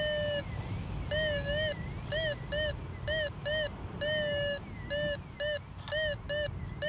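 Minelab Go-Find 66 metal detector sounding its target tone again and again as the coil is swept back and forth over a buried metal target: about a dozen clean, mid-pitched beeps, each rising and falling in pitch, some short and some drawn out.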